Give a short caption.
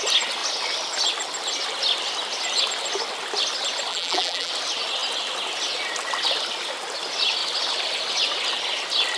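Mountain stream flowing over rocks: a steady splashing, bubbling water sound with no break. Small birds chirp faintly now and then over it.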